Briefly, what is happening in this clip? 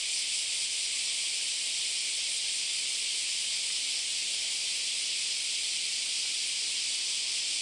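A steady, high-pitched hiss that holds at the same level throughout, with hardly anything lower beneath it.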